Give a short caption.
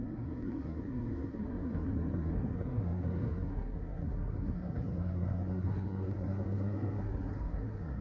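Mercedes-Benz W124 on the move: steady engine hum with tyre and wind noise, the engine note shifting a little as it drives.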